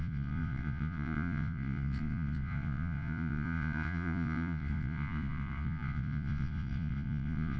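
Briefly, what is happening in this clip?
Track-prepped BMW E30's engine heard from inside the cabin during a hard autocross run, running loud and steady with its pitch rising and falling as the car accelerates and slows through the course.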